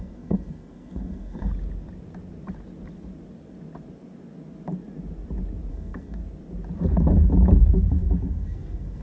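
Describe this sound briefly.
Small waves lapping and slapping against the plastic hull of a sit-on-top kayak, with scattered knocks and clicks throughout.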